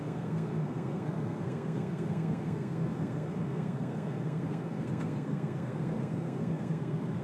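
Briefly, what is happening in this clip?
Jet airliner cabin noise at cruising altitude: a steady, even rush of engine and airflow noise, heaviest in the low range.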